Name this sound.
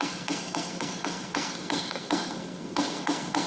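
tapping stick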